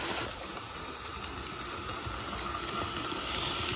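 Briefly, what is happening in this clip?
On30-scale model steam locomotive running on plastic-roadbed snap track: the whir of its small electric motor and the rattle of its wheels on the rails.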